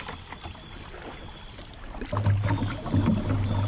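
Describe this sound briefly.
Kayak moving down a river current, with water lapping and splashing against the hull in small irregular splashes.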